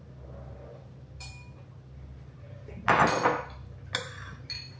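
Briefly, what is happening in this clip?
Dishes and utensils clattering: about six sharp clinks and knocks, some ringing briefly.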